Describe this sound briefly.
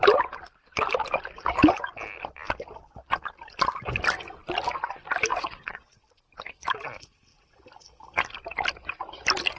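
Underwater ambience around a diver's camera: a quiet stretch with a few faint clicks.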